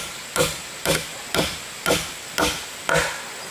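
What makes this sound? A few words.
chopping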